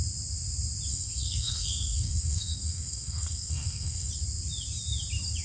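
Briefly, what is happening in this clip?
Steady high chorus of crickets or other insects, with many short, falling bird chirps coming and going over a low steady rumble.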